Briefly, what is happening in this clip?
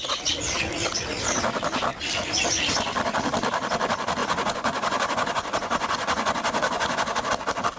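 Rusty hand saw cutting across a hollow log in repeated rasping strokes.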